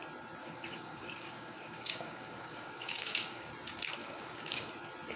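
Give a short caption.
Crunching bites and chewing of a tortilla-chip nacho loaded with fajita meat and peppers.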